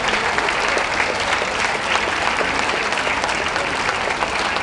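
Crowd applauding steadily: many hands clapping at once.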